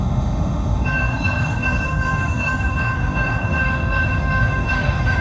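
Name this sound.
train horn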